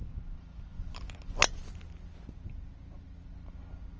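Tee shot: a golf club striking the ball, one sharp crack about one and a half seconds in, over a low steady rumble.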